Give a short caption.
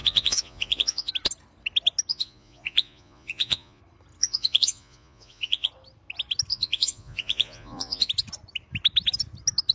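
European goldfinch singing: long runs of quick, high twittering chirps.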